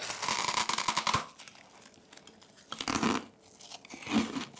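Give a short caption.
A large meringue cookie crunching as it is bitten and chewed.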